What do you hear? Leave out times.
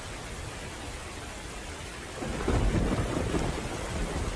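Heavy rain falling steadily.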